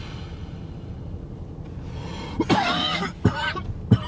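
A man coughing hard in a string of rough coughs, starting about two and a half seconds in, brought on by a hit of marijuana smoke.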